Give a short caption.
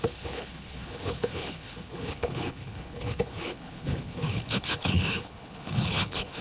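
Kitchen knife cutting a peeled onion on a wooden cutting board: a long run of quick slicing strokes, each ending in a light knock of the blade on the wood.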